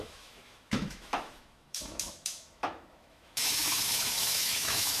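A few sharp knocks and clicks of handling at a stainless steel sink, then, about three and a half seconds in, the kitchen tap comes on and runs steadily into a steel bowl holding a rock crab and mussels while the crab is scrubbed with a brush.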